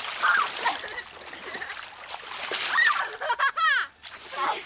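Water splashing repeatedly in a shallow river, with girls laughing and squealing over it; a loud high squeal comes near the end of the splashing.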